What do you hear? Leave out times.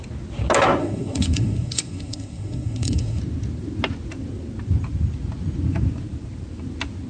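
Metal hand tools clinking and a socket ratchet clicking in irregular short clicks.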